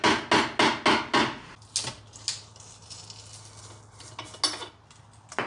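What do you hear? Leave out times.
Metal clinking and tapping of three-piece wheel parts and tools on a tire machine.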